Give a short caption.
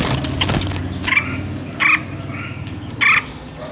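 Red-whiskered bulbul giving short, loud, sharp calls, about nine of them at uneven spacing, over a steady low rumble.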